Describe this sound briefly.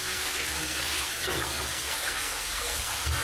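Water running steadily into a bathtub from a handheld shower head as the tub fills.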